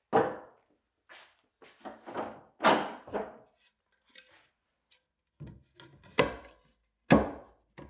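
Wooden boards and a hand plane being picked up and set down on a wooden workbench: a series of separate wood-on-wood knocks and clunks at an uneven pace, the sharpest about three quarters of the way through.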